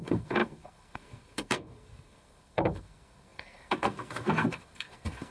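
Irregular short knocks and clatters from a plastic bucket of wood shavings, hung on a wire handle, being handled and bumped around the wooden toilet bench.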